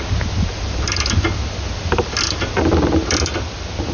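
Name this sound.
ratchet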